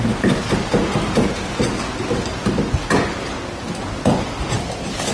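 Metal knife and hive-tool blades scraping and clicking on the top edges of a stingless bee hive box as the edges are cleaned up for the next section to fit. The clicks come irregularly, with two sharper ones about three and four seconds in.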